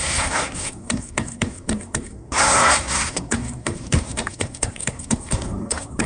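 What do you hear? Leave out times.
Hands squeezing and mashing wet sand slurry in a plastic tub.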